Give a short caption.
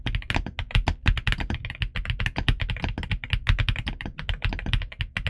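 Redragon K686 Pro SE mechanical keyboard with Outemu HiFi linear switches and dye-sub PBT OEM-profile keycaps being typed on quickly and continuously.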